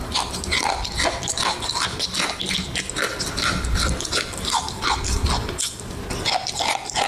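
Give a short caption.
A person biting and chewing a crunchy, crumbly food.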